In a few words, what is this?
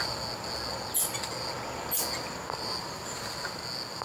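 marmoset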